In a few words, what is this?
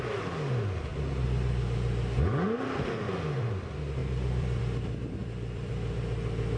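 car exhaust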